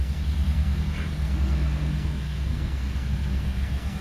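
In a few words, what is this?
birds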